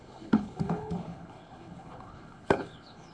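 A young crocodile's jaws snapping shut three times in sharp, hard clacks, about a second apart at first and then after a two-second gap, as it strikes at a hand held in front of it.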